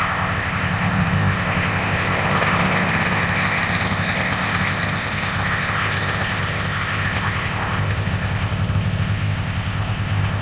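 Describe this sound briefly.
Engine and pusher propeller of a weight-shift microlight trike running in flight.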